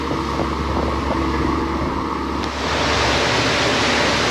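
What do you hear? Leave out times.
A boat's engine running with a steady low hum.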